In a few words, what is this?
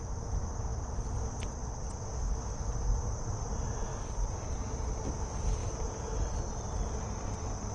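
insects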